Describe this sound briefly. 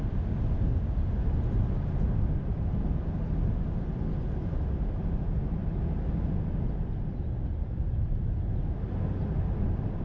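Steady low rumble of a car driving along a road: tyre, engine and wind noise, with no distinct events.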